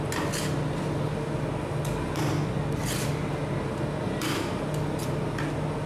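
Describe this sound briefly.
Metal spatulas working ice cream mix on a steel cold plate.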